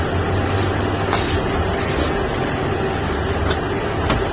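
Metal spoon clicking while eating rice off a plastic wrapper: a sharp tick about a second in and another near the end, over a steady low room hum.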